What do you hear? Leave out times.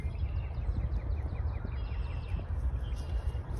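Steady low rumble of wind on the phone's microphone, with faint bird chirps in the background.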